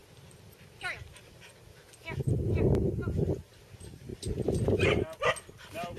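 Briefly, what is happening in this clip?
A dog barking and yipping several times, excited while running an agility course.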